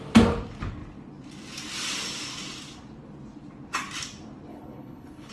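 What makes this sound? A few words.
window and curtain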